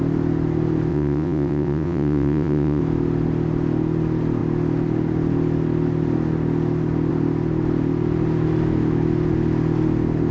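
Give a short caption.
Small boat's engine running steadily at cruising speed, a low even drone with several steady tones.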